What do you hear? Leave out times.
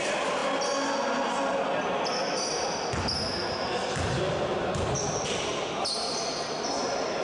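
Basketball bouncing on a wooden court, with short sneaker squeaks and players' voices ringing around a large sports hall.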